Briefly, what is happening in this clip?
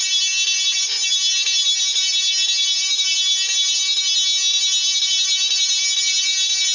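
Drum floor sander running with a steady high-pitched whine as it sands old Douglas fir floorboards.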